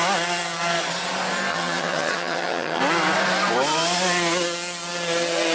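Motocross bike engines buzzing and revving, their pitch rising and falling as the riders work the throttle, over a steady drone.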